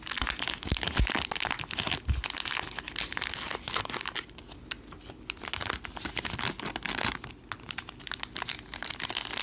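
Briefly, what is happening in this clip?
Thin clear plastic packaging bag crinkling and crackling as it is handled and pulled open around a foam squishy, in dense runs with brief pauses.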